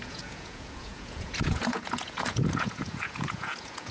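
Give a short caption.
Bare feet and hands squelching and splashing in thick muddy water at the bottom of a dug pit: a few short wet squelches.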